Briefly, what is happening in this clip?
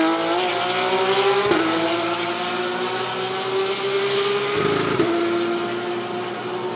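A race car's engine accelerating hard through the gears.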